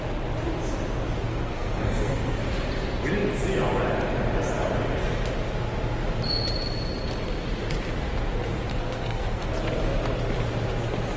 Sound effects > Human sounds and actions
Museum ambience - Washington DC National Gallery of Art
Museum ambience of the national Gallery of Art in Washington DC. People passing by, conversations, lots of room reverb in different sized rooms, including an atrium at the beginning. Stereo ORTF
gallery, Room, Ambience, reverb, Ambiance, echo, museum